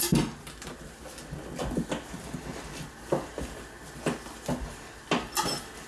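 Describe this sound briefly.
A knife and a rabbit carcass knocking and scraping against a stainless steel sink draining board: scattered clicks and clanks.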